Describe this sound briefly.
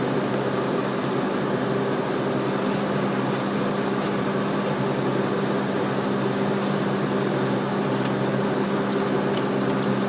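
Steady machinery hum on a ship's enclosed steel vehicle deck: a constant low tone with a fainter higher one over an even rushing noise, unchanging throughout.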